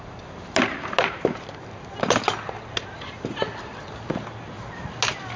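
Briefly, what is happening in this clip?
Rattan swords striking shields and armour in sword-and-shield armoured combat sparring: a dozen or so sharp, irregular cracks and knocks, some in quick pairs.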